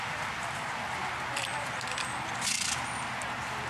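A horse moving on soft sand arena footing: faint hoofbeats over a steady background hiss, with a few light clicks. One short, loud puff of noise comes about three quarters of the way through.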